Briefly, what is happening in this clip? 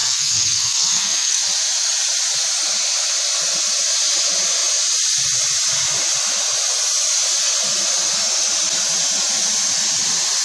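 Hypertherm-powered CNC air plasma torch cutting steel plate: a loud, steady high-pitched hiss.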